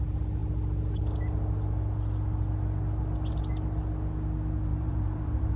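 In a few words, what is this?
chickadee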